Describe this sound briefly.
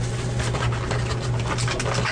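Clear plastic shrink wrap crinkling and a cardboard card box being handled, in short scattered crackles and taps over a steady low hum.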